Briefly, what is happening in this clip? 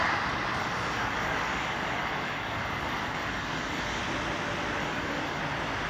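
Steady roar of distant road traffic, swelling slightly now and then.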